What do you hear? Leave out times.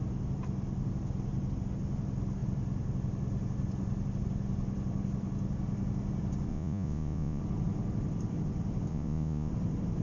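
A truck's engine and tyre noise heard from inside the cab while it drives at steady speed, a constant low hum.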